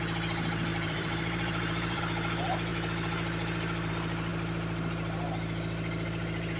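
Safari jeep's engine running at a steady low drone as it moves slowly through shallow floodwater, heard from on board the open vehicle.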